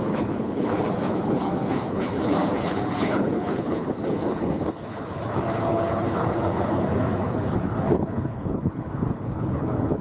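Boeing 777-300ER's twin GE90-115B turbofans at climb power passing directly overhead on departure: a loud, steady jet roar with a few faint whining tones. The sound drops out briefly near the end.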